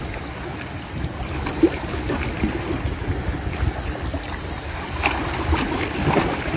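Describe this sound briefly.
Sea water splashing and lapping, with irregular small splashes, and wind now and then buffeting the microphone.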